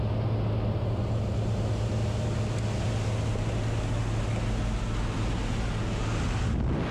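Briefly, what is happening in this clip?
Propeller-driven jump plane's engine droning steadily, heard from inside the cabin as a low, even hum over rushing air.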